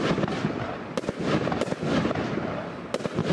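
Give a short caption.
Absolute Fireworks Kraken 109-shot barrage cake firing continuously: a dense, rapid stream of tube launches and aerial bursts with no pause.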